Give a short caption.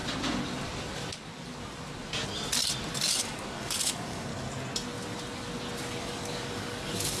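Cooking food sizzling.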